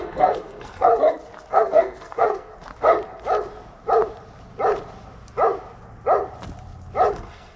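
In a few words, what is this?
dog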